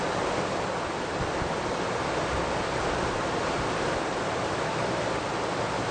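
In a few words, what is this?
river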